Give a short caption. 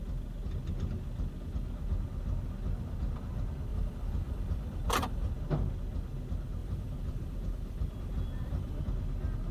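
Steady low rumble of a car idling, heard from inside its cabin.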